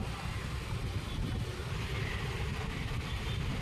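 Steady low rumble of a moving road vehicle with road noise.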